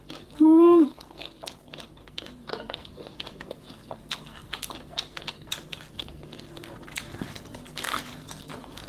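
Close-up eating sounds: a short hummed "mm" about half a second in, then crunchy chewing of small fried shrimp-like crustaceans (tôm nhũi) as a run of small sharp crackles. Near the end comes a brief louder rustle as lettuce is handled.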